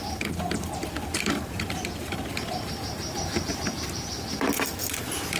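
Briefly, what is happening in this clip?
A small screwdriver backing screws out of a hard plastic toy remote-control car body, with scattered sharp clicks and taps of plastic parts and small metal screws being set down and dropped on a hard tabletop.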